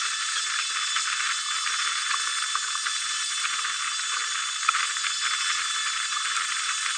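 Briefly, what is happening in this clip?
Steady faint high hiss with a thin steady whine in it, and a few light clicks and taps from wires being handled at the stepper drivers in a CNC mill's electrical cabinet.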